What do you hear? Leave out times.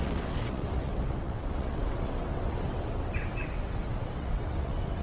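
Steady rush of river water.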